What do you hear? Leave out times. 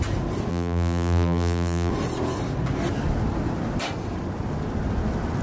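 Okonomiyaki sizzling on a large flat-top griddle as a steady rushing hiss.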